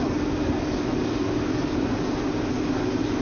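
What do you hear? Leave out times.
Roller coaster train being hauled up a steep lift hill: a steady, even mechanical drone from the lift mechanism.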